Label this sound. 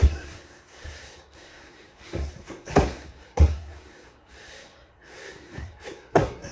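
burpee footfalls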